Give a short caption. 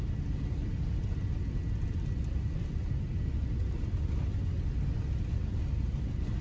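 Cabin sound of an Airbus A380-800 beginning its takeoff.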